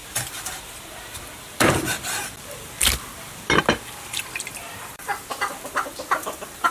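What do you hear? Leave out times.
Heavy cleaver chopping through a whole fish on a wooden chopping board.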